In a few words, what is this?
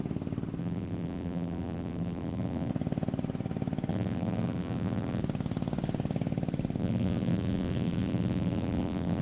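engine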